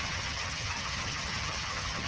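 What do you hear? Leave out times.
Steady background hiss with a low hum underneath, with no distinct event: room tone.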